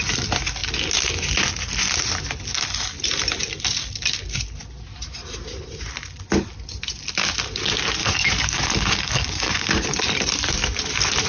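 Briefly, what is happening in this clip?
Blocks of gym chalk, plain white and pink-dyed, crushed and crumbled between bare hands: irregular crunching with sharp snaps and crackles as the pieces break.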